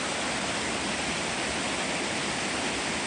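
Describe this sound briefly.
Rocky stream rushing over boulders and a small drop, a steady, unbroken rush of water.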